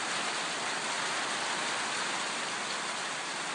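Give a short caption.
Hail and rain falling heavily, a steady dense hiss with no let-up.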